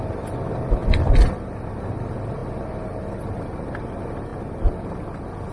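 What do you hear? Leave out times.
A Jeep driving along a dirt road: a steady low engine and tyre rumble, with a few short knocks from bumps in the road.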